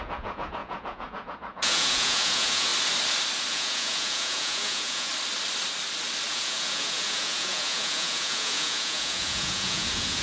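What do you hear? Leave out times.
Steam locomotive at work, plausibly the 1874 Haydock Foundry engine Bellerophon. A train runs with a fading rhythmic beat.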